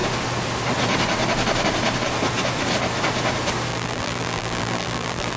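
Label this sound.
canvas rubbing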